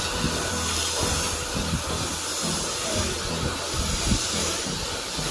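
Steady hiss of compressed air from a gravity-feed spray gun spraying paint.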